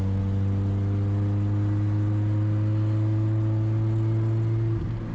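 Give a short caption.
Honda car's engine and sport exhaust heard inside the closed cabin.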